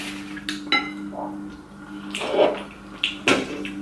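Chopsticks and dishes clinking and knocking at the table: a few light clicks, with a short louder rustle a little past halfway, over a steady low hum.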